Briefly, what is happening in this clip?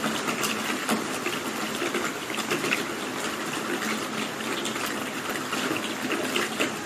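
Steady rain falling.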